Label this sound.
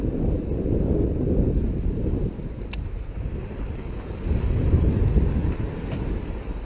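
wind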